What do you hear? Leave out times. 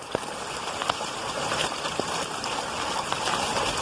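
Heavy rain and storm runoff rushing and splashing over pavement, a dense hiss full of tiny drop ticks.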